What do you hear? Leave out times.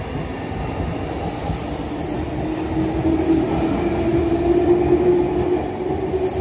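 A train running past with steady rail and wheel noise and a pitched whine that slides in pitch.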